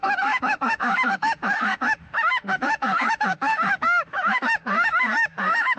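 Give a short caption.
Dense, loud chorus of snow geese honking and yelping, many overlapping calls with no break.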